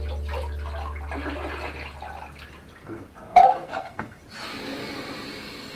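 Water splashing and dripping as a soaked cat is lifted out of a plastic bath tub, with one sharp loud knock about three seconds in. About four seconds in, water starts running steadily from the shower tap.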